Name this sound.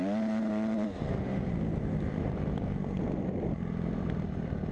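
dirt bike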